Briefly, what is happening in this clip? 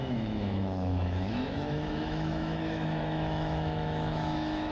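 Lifted truck's engine held at high revs during a burnout, with the tires spinning against the pavement.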